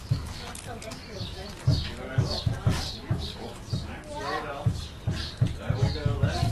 Scarborough - Scarborough North Bay Railway
Train ride from Scalby Mills Station to Peasholm Station ... lavalier mics clipped to baseball cap ...
Scarborough, UK, 10 July 2016, 10:30